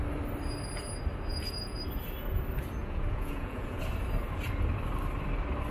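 Street traffic noise: a steady low rumble of vehicle engines on a city street.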